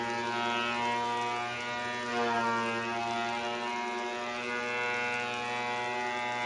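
Benchtop thickness planer running with a steady whine, its motor under load as the cutterhead shaves a 2x6 board feeding through.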